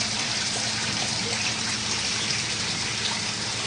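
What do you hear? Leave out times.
A stream of water pouring steadily from a PVC pipe into an aquaponics fish tank, splashing onto the water surface, with a low steady hum underneath.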